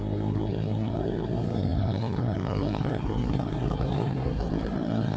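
Honda JAZZ50's 49 cc four-stroke single-cylinder engine running steadily while riding, with wind rushing over the microphone. About five seconds in the engine note drops briefly and climbs again.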